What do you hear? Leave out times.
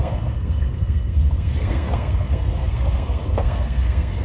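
Wind buffeting the microphone: a steady low rumble.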